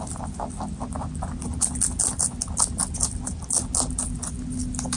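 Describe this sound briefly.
Two rabbits munching leafy greens.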